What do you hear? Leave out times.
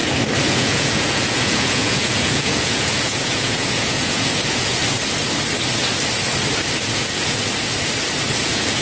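Heavy rain pouring down steadily through a leafy tree and onto a waterlogged lawn and street, an even, unbroken hiss.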